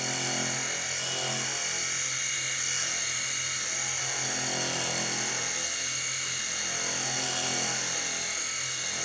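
Cordless drill spinning a rotary fleece roller against a ski base, running steadily as it buffs and spreads liquid wax into the base.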